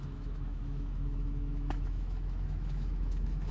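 Motorcycle engine running steadily with a low hum, with a single sharp click about one and a half seconds in.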